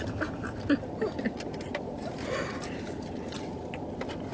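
Steady low hum inside a car cabin, with a few sharp clicks and a brief rustle from food being handled and eaten about one to two and a half seconds in.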